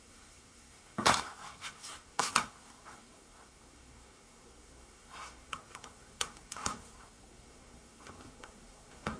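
Hand wire stripper working a thin black cable: several sharp clicks and snips in short clusters, with soft scraping between them.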